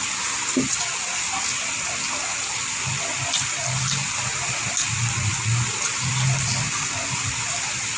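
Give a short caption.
People eating rice and food by hand: soft wet chewing and lip-smacking with scattered sharp clicks.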